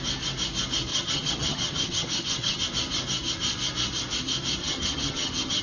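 Back of a layered cue tip being rubbed back and forth on 60-grit sandpaper in quick, even strokes, about six a second, making a steady scratching hiss. The back is being roughed up to a matte finish so the glue will grip.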